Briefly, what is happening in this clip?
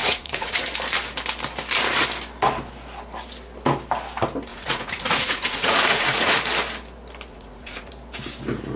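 Clear plastic cellophane sleeve crinkling and crackling as it is peeled and pulled off a paper planner insert, in long uneven runs.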